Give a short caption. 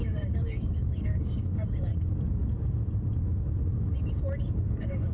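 Steady low rumble of road and engine noise inside a car's cabin while it is driven, heavy enough to sit under a person talking.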